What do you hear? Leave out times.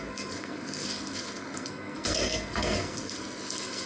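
Vegetables from a plastic mesh bag dropped into a stainless steel bowl, each landing with a metallic knock.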